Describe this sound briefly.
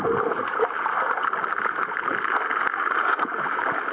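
Shallow seawater heard underwater through a waterproof compact camera's microphone.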